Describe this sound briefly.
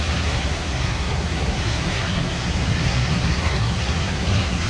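Train running by.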